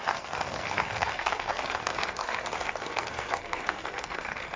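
Crowd applauding, a dense patter of many hands clapping, thinning slightly near the end.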